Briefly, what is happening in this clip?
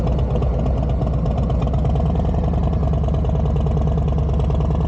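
Motorcycle engine running steadily under way.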